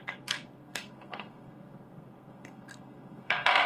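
Small plastic fountain pen ink cartridges and pen parts clicking and tapping as they are handled and set down on a table: four or five sharp clicks in the first second and a half, a few faint ticks later, and a brief louder rush of noise near the end.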